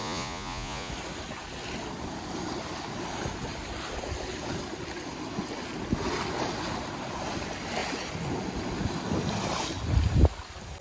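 Waves rushing against the hull of a sailboat under way in rough sea, with wind buffeting the microphone in gusts, strongest about ten seconds in. Right at the end the sound cuts abruptly to a louder, steady hum.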